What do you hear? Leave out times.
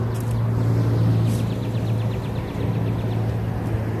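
Steady low engine hum, as of a vehicle idling, over outdoor background noise.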